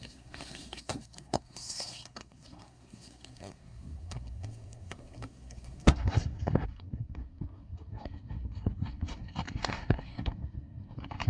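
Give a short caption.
Tokay gecko giving short bleat-like distress calls while being handled, its mouth gaping defensively.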